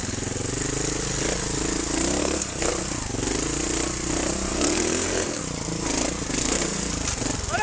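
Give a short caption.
Trial motorcycle engine ridden at low speed up a rocky path, the revs rising and falling as the throttle is worked.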